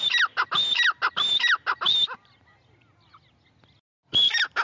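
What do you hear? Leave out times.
Grey francolin calling.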